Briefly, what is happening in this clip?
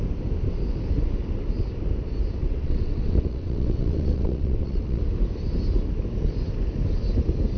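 Steady low rumble of wind buffeting the camera microphone in flight under a paraglider.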